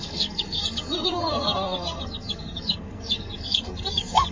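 A box of ISA Brown baby chicks peeping continuously, a dense stream of rapid, high, downward-sliding peeps. About a second in, a toddler's voice rises and falls briefly.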